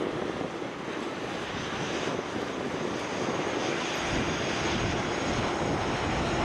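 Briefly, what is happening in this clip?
Boeing 777 freighter's GE90 turbofan engines running at taxi power as the jet rolls past: a steady jet rumble and rush with a faint high whine above it.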